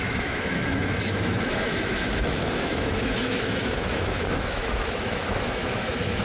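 Steady rumble and road noise of a vehicle driving along a road, heard from aboard.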